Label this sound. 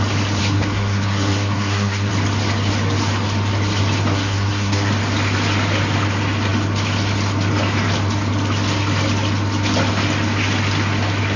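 gas stove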